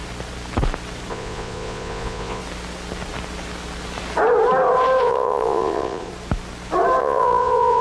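A dog howling twice, each howl long and sliding downward in pitch, the second starting about a second after the first dies away. A low steady hum runs underneath, with a soft click about half a second in.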